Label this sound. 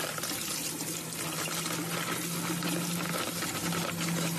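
kitchen faucet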